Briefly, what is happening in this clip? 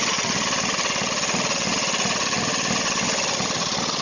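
Two Maytag two-stroke washing machine engines running together, a loud, steady, rapid popping exhaust beat.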